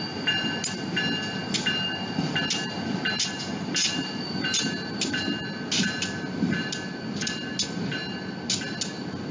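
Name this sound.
locomotive bell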